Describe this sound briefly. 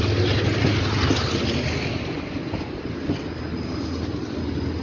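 71-623-02 low-floor tram rolling past at close range into the stop, a low steady hum with wheel and running-gear rumble.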